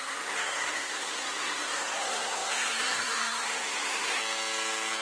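Planer-thicknesser running, planing a rough-sawn oak board: a steady motor whine whose pitch drops abruptly a little past halfway through.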